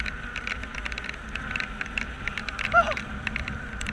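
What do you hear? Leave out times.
Dirt bike engines running as the bikes ride along, heard over steady wind noise on the camera microphone.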